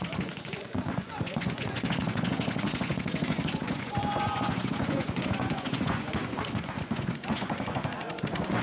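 Paintball markers firing in fast, continuous strings of shots, a dense run of pops with no real break.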